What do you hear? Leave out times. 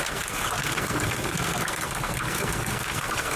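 Steady rain falling through a pine forest.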